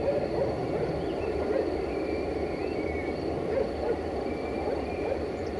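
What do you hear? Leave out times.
Birds calling in open country: a low note repeated many times, with scattered higher chirps.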